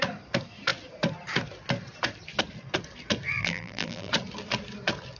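Wooden pestle pounding garlic and ginger in a mortar (imam dasta), a steady run of dull knocks about three a second.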